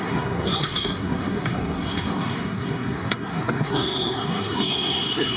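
Traffic running steadily, with voices in the background. A steel serving spoon scrapes and clinks in a large aluminium biryani pot, with one sharp clink about three seconds in.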